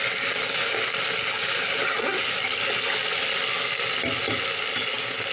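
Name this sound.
frying onions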